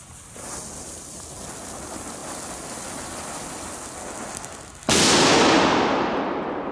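Funke Funkenschlag 3 Category F3 firecracker (2 g red flame plus 3 g flash banger): the red flame charge hisses steadily for about four seconds. Then the flash banger goes off about five seconds in with a single very loud bang, and its echo fades away over about three seconds.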